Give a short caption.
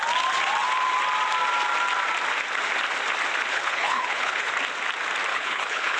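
Crowd applauding.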